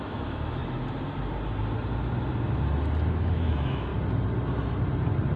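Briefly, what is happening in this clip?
Car engine and road noise heard from inside the cabin.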